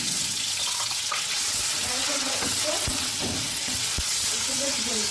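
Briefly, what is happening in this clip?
Ground onion, garlic and green chilli paste sizzling in hot oil in a pan while a spatula stirs and scrapes it, with a few clicks of the spatula against the pan.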